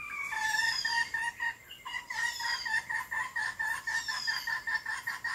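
Hen clucking in a rapid, even series of about five clucks a second. Three times a higher descending whistle-like call sounds over it.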